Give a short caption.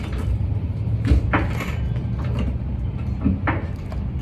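Scattered, irregular light clicks and metallic knocks over a low steady hum, from hand work with a floor jack and tools around a car.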